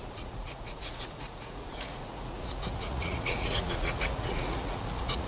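Condor Woodlaw bushcraft knife shaving curls of wood off a stick as it carves a point: a run of short, dry scraping strokes. The strokes come thicker and a little louder from about halfway.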